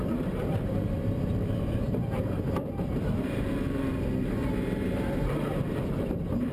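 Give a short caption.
Rally car engine heard from inside the cabin, its pitch repeatedly rising and falling as the car accelerates and changes gear along a gravel road, over steady road and tyre noise.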